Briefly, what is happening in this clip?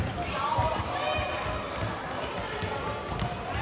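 Football being kicked and bouncing on a sports hall floor during indoor five-a-side play, with sharp thuds.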